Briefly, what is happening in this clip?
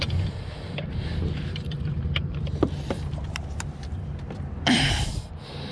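Steady low motor hum on a boat.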